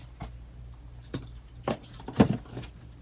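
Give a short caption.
Light clicks and taps of hands handling plastic miniature figures and cardboard booster boxes on a tabletop.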